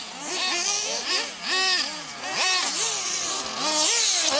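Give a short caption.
Several radio-controlled cars racing on a dirt track, their small motors revving up and down over and over in quick rising and falling whines that overlap.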